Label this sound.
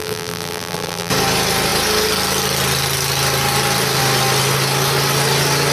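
mower engine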